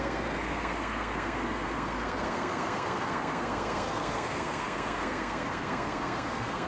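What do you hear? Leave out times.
A Gatwick Express Class 387 Electrostar electric multiple unit running past on the tracks below.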